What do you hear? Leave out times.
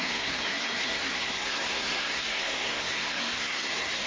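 Homemade band sawmill running steadily with a constant whine, its blade sawing teak wood.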